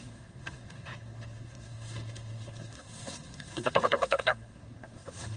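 Baby ferret dooking: two bursts of rapid clucking chuckles, each under a second, about two seconds apart, the excited sound ferrets make at play.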